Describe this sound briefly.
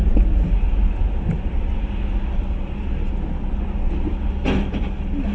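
Steady low rumble of a car's engine and road noise, heard from inside the cabin through a dashcam.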